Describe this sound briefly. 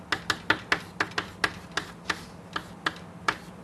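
Chalk tapping and clicking on a chalkboard as equations are written: quick, irregular runs of sharp taps.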